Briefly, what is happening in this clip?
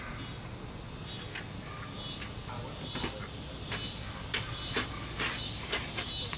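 Chorus of insects chirping high-pitched in a steady, pulsing rhythm.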